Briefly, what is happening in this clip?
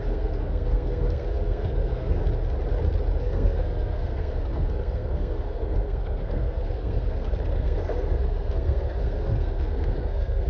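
Steady low rumble of vehicles driving through floodwater on a rain-soaked road.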